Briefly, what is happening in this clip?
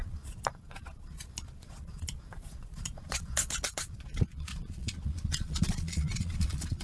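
Handling noise from drywall tools: irregular sharp clicks and taps over a steady low rumble.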